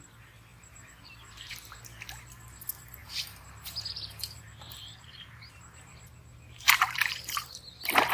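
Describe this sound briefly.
Small birds chirping now and then over a low steady hum.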